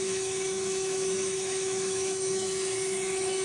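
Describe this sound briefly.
CNC router cutting an aluminium amplifier top plate: very noisy, a steady tone from the spindle and drives over the hiss of a large dust collector and pumps.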